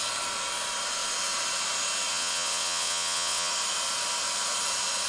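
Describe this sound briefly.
Hair dryer running steadily: a rushing hiss of air with a steady motor whine.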